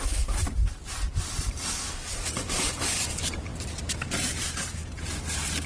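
A stiff hand brush scrubbing a white plastic chair with soapy water, in a run of quick rasping strokes, stronger in the first couple of seconds.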